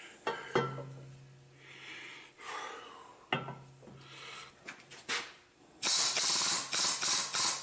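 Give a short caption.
Metal parts being handled at a shop press, with scattered knocks and scrapes.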